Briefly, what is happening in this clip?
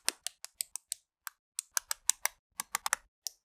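LEGO bricks and Technic pieces being pressed and snapped together by hand.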